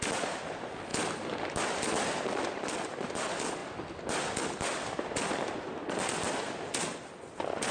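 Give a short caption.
Tristar 'Midnight Heroes' 100-shot fireworks cake firing.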